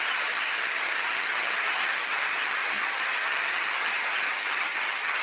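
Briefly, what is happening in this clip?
Congregation applauding: many people clapping in a steady, unbroken round.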